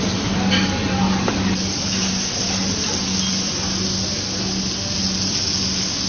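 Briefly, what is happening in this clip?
Slices of beef sizzling on a tabletop Korean barbecue grill over a steady low hum.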